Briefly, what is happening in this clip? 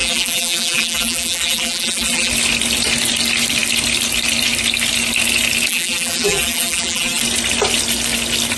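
Food frying in a pan: a steady sizzle with fine crackling that slowly dies down, over a steady low hum.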